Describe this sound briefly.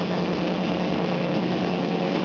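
The Sky Car helicopter's engine running, driving its reciprocating flat-disc propeller through a chain and transmission.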